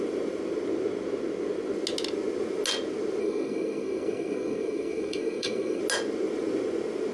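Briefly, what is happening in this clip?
Hand hammer striking a red-hot steel knife blade on an anvil, with some strikes ringing.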